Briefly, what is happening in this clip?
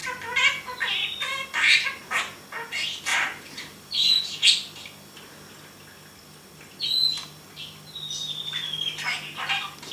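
Male budgerigar chattering and warbling in quick runs, broken by short high whistles, one of them sliding slightly down in pitch.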